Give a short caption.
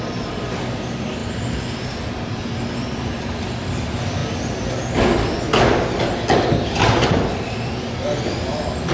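RC touring cars racing on an indoor carpet track: their electric motors whine, rising and falling in pitch as the cars speed up and brake.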